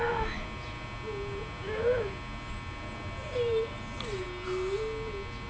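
A child's fussing cries: several short, wavering whines, the longest about four and a half seconds in, over a steady faint electrical hum.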